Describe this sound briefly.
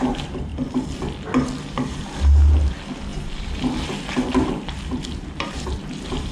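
Noodles being stir-fried in a wok: a spatula stirs and scrapes the pan in irregular strokes over a light frying sizzle.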